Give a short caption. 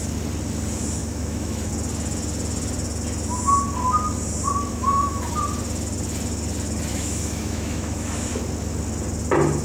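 Steady high-pitched insect trilling with a low steady hum underneath.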